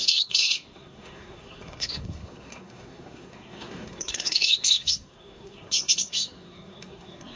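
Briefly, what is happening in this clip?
Flock of African lovebirds chattering at a seed feeder.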